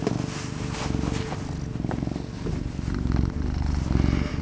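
Domestic cat purring steadily, close up on a studio microphone.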